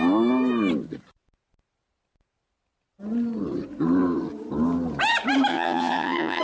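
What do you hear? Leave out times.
Spotted hyenas calling.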